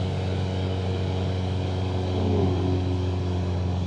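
Cessna 172's piston engine and propeller heard from inside the cockpit in flight: a steady, even drone.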